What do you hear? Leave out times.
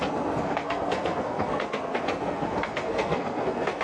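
Coaches of an Indian Railways express passenger train passing close at speed.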